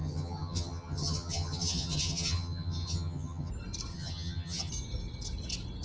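Steady low road and engine rumble inside a moving car's cabin, with light rattling and clicking over it.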